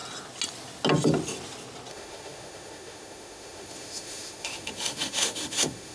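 Carpenter's pencil scratching layout lines onto a wooden post in short strokes, with a few knocks as a metal square is set down against the wood; the loudest knock comes about a second in.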